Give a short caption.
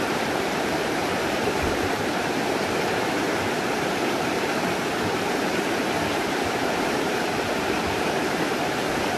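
Shallow mountain stream rushing over rocks and stones.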